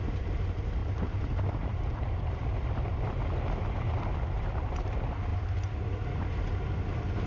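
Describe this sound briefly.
Wind rushing over the microphone of a camera riding along in a bicycle race: a loud, steady rumble that does not let up, with faint voices under it.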